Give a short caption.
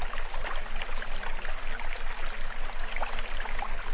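Steady rushing noise like a flowing stream, over a steady low hum.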